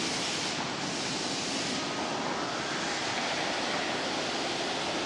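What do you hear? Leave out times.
Steady rushing noise of an underground station platform with an electric train standing at it, even throughout with no single event standing out.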